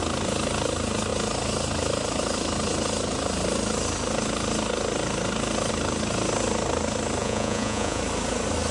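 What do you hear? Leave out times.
Airbus EC135 twin-turbine air-ambulance helicopter running on the ground with its rotors turning, a loud, steady mix of turbine and rotor noise ahead of takeoff.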